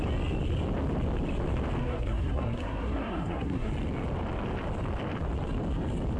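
Wind buffeting the camera microphone: a steady low rumble with a hiss above it.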